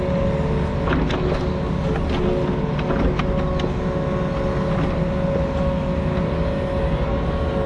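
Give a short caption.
Diesel engine of a compact construction machine running steadily at work, with scattered metallic clanks and knocks.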